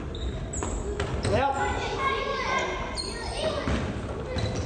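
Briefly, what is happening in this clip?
Game sounds of youth basketball on a hardwood gym floor: the ball bouncing, sneakers squeaking and indistinct shouts and chatter from players and spectators, all echoing in the hall.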